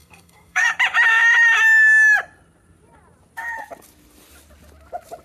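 Rooster crowing once, about half a second in: a loud crow of about a second and a half ending in a long held note. A short, fainter call follows near three and a half seconds in.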